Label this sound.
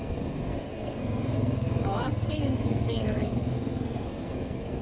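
ATV engine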